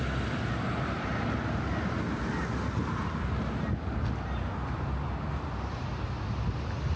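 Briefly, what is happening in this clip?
Steady road traffic noise: a continuous rumble of passing cars.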